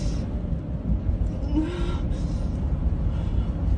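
Steady low road and engine rumble of a car driving fast, heard from inside the cabin, with two short breathy hisses, one at the start and one about two seconds in.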